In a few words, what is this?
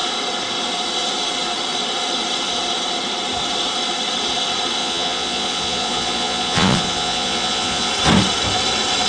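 steam locomotive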